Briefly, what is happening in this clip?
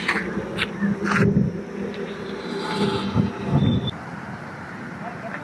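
Indistinct voices over a low steady hum.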